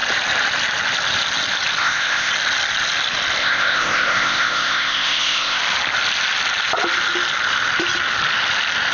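Chicken pieces in tomato masala frying in hot oil in a small metal pan over a wood fire: a steady, fine sizzle.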